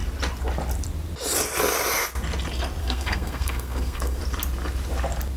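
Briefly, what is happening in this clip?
Close-miked eating of thin, chewy cold milmyeon wheat noodles.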